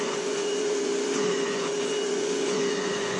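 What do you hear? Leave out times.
Upright vacuum cleaner running with its hose and brush tool in use: a steady motor whine under a rush of air, the airflow sound shifting now and then as the tool is worked.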